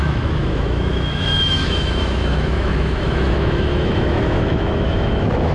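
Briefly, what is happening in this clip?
Motorbike engine running with wind and road noise while riding along a road, the engine note shifting as it speeds up and slows.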